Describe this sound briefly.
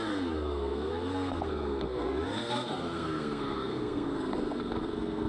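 Honda CRM50 two-stroke single-cylinder dirt bike engine, bored to 63cc, being ridden slowly on a dirt trail.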